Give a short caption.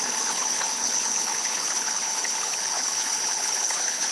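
Steady forest ambience: the even rush of running water, with a continuous high-pitched drone above it.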